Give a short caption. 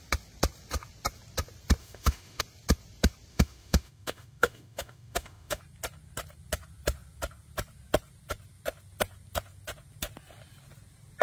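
A wooden pestle pounding red chilies and garlic in a wooden mortar.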